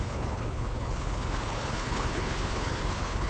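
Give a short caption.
Sea surf washing over shore rocks.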